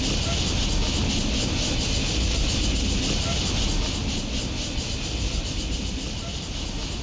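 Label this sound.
hiss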